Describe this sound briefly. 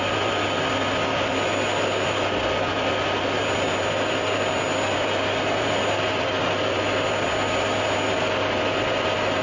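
Vacuum cleaner motor running steadily with a constant whine, its narrow nozzle sucking at the fins of a split air conditioner's indoor coil.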